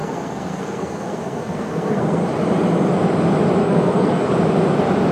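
Train crossing the Seto-Ohashi Bridge's lower rail deck overhead, a steady rumble that grows louder about two seconds in.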